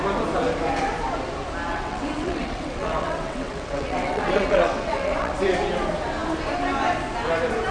Calle Lunik #105 · 1er piso Consultorio No. 108 Torre II en Médica Campestre, Futurama Monterrey, León, Gto., Mexico - En la entrada del Hospital Médica Campestre.
At the entrance of the Hospital Medica Campestre.
I made this recording on september 3rd, 2022, at 12:13 p.m.
I used a Tascam DR-05X with its built-in microphones and a Tascam WS-11 windshield.
Original Recording:
Type: Stereo
Esta grabación la hice el 3 de septiembre 2022 a las 12:13 horas.